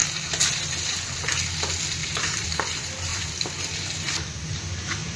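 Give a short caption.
Eggs sizzling in hot oil in a frying pan while a wooden spatula breaks them up and stirs them into scrambled egg, scraping across the pan with a few short knocks.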